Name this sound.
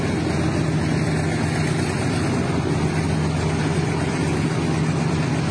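logging truck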